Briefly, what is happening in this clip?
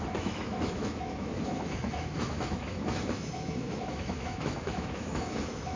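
Freight train of container wagons passing close by.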